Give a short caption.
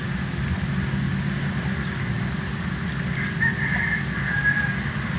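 Open-field ambience: a steady low rumble and a high hiss.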